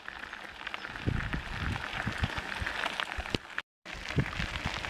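Wind buffeting a moving microphone, with a steady crackle of small clicks and low bumps. The sound cuts out for a moment just before four seconds in.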